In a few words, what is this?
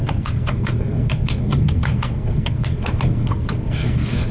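calculator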